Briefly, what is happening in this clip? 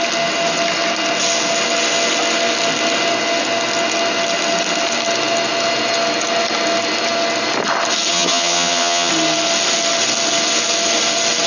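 Bacon sizzling in hot fat in a frying pan, with a few light clicks early on.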